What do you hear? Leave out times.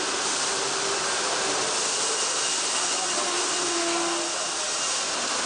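Steady loud machinery noise of a polyurethane foam-injection line.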